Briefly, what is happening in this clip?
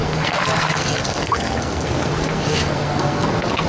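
Water splashing and dripping as a long-handled dip net is worked through a stone fish-trap pool and lifted out.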